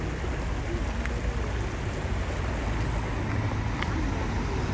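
Steady outdoor background noise: an even hiss over a low rumble, with a couple of faint clicks.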